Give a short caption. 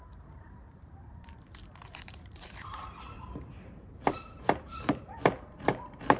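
Knife cutting vegetables on a wooden cutting board.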